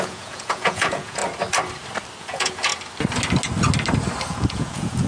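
Sharp metal clicks and clanks as the latch and clamp handle on a steel hitch bar are worked by hand. About three seconds in, low wind rumble on the microphone joins the clicks.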